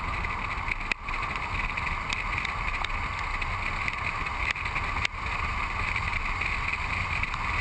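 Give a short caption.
Steady wind rush and tyre roar from a car driving at road speed, picked up by a camera mounted low on the car's side beside the wheel. The noise dips briefly a few times.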